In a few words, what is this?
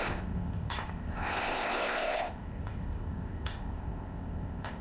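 toy car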